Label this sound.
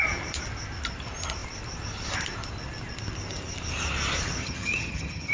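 bird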